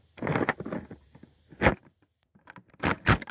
Gun Reload
This is the sound of a gun of any type reloading. It features a mag release, mag reload, and a bolt cock. Read my sound signature before downloading!
Click, Firearm, Gun, Magazine, Reload